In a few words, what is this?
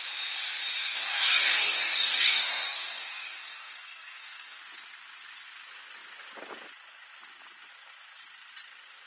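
jet engine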